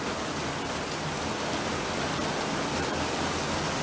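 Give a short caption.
Heavy rain falling steadily.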